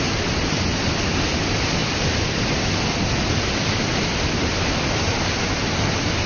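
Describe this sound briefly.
A large waterfall in strong rainy-season flow: a steady, dense rush of falling water with no breaks.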